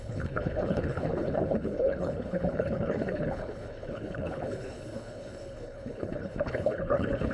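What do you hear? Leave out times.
A scuba diver's regulator exhaust.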